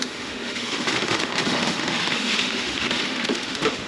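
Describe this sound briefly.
Mountain bike riding fast down a dirt trail: tyres crackling and crunching over dirt and rock, with the bike rattling over bumps.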